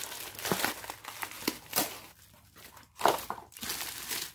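Bubble wrap crinkling and crackling as a boxed VVT timing gear is unwrapped from it by hand, in irregular handfuls with one louder crinkle a little over three seconds in.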